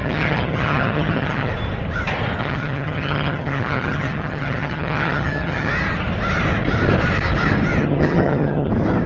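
Crows cawing repeatedly, most thickly in the second half, over the steady low rumble of a long double-stack intermodal freight train rolling past.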